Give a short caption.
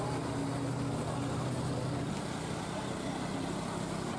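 Town street ambience: motor vehicles running and passing, with passers-by talking in the background.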